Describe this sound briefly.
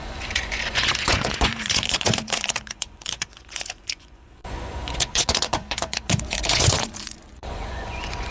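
Car tyre rolling slowly over hard plastic toys, crushing them in runs of sharp cracks and crunching snaps, with short quieter pauses between the runs.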